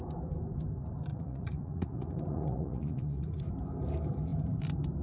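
A steady low rumble, with scattered light metallic clicks of a spanner working the 8 mm cable nut on a diesel glow plug.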